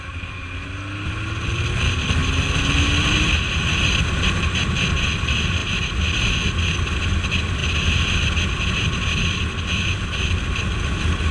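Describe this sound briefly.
Motorcycle riding at speed: wind buffeting the microphone over engine and road noise.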